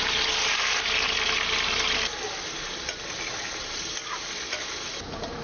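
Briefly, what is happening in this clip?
Paneer cubes frying in hot oil in a steel kadai, sizzling, while a steel ladle stirs them and clicks against the pan a few times.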